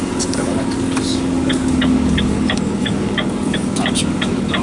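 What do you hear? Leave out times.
Renault Trucks T 460 tractor unit cruising in 12th gear, heard inside the cab: a steady engine drone with low road rumble.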